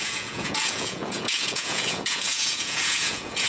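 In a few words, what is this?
windmill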